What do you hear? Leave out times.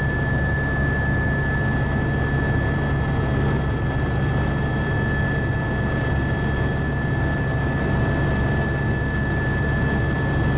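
Tour helicopter in flight, heard from inside the cabin: a loud, steady drone with a constant high whine.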